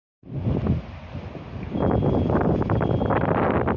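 Wind buffeting the microphone in uneven gusts over outdoor street noise. It starts about half a second in and grows louder about two seconds in.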